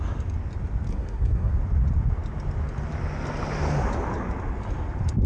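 Wind buffeting the microphone and road rumble on a moving bicycle in city traffic, with a motor vehicle humming alongside and then passing about three and a half seconds in, and a couple of sharp jolts near the end.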